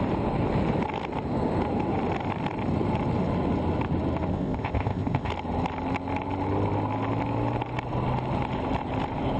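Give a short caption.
Motorcycle engine running at road speed with wind rushing over the microphone.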